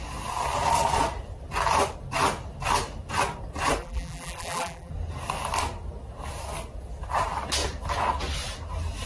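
Wet Brush detangling brush pulled through long hair in about a dozen short, irregular strokes, each a faint crackling swish of bristles through hair.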